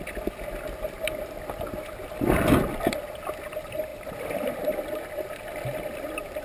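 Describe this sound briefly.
Muffled underwater ambience heard through a camera's waterproof housing.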